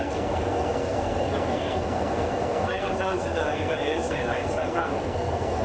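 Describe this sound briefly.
Steady, loud rumble of a commercial kitchen stove with a large wok of water at a rolling boil on it, and a man talking over the noise.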